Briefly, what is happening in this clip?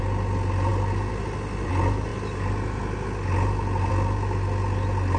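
Diesel engines of a backhoe loader and a tractor idling steadily.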